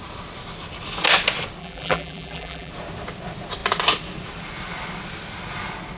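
Pages of a paper instruction booklet being turned and smoothed flat by hand. A sharp paper snap about a second in is the loudest sound, with a softer rustle after it, then a short cluster of paper crackles around three and a half seconds in.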